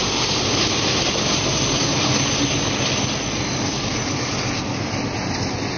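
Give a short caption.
Alco diesel locomotives working under power as they haul a passenger train past.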